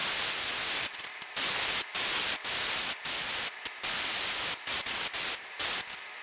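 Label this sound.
airbrush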